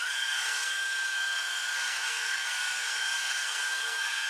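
Electric variable-speed rotary buffer with a wool pad running at steady speed, a high whine over a hiss, as the pad's edge is held lightly on the car's paint to buff out recessed pockets. It comes up to speed right at the start.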